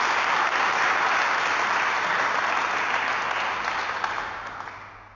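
Audience applauding, the clapping fading out over the last two seconds or so.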